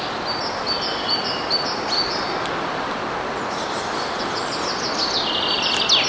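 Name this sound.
bird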